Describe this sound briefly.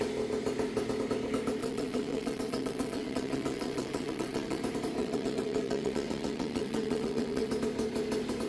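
Small two-stroke engine of a Goped-style stand-up scooter running steadily at a constant speed, without revving.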